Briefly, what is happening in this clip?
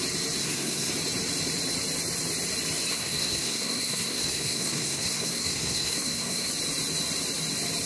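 Vertical band saw running, its blade cutting through a log: a steady high-pitched hiss.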